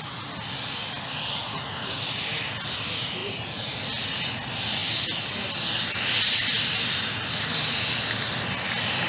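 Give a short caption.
Soko G-2 Galeb's Rolls-Royce Viper turbojet running while the jet taxis, a high whine over a rushing roar.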